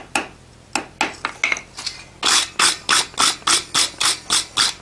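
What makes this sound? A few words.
hammer on anvil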